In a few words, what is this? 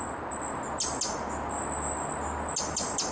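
wren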